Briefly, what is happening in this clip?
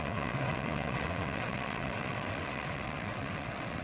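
Steady rush of glacial-lake outburst floodwater.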